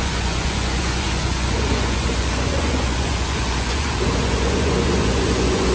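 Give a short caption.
Front-discharge concrete mixer truck's diesel engine running with a steady low rumble.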